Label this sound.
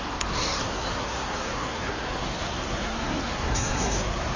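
outdoor ambience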